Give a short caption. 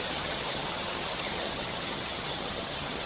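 Steady outdoor ambience, a soft even hiss, with a bird giving a few short, high chirps.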